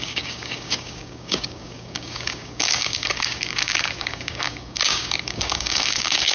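Wrapper of a 2021 Bowman baseball card pack crinkling and tearing open at its crimped top seal, starting about two and a half seconds in. Before that, only a few soft ticks of trading cards being handled.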